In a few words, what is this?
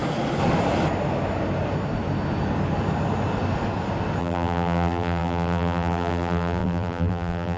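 jet engine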